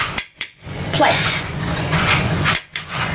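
A spoon knocking and scraping against an enamel pot and china plates as mashed potato is served out, with a few sharp clinks over a steady low hum.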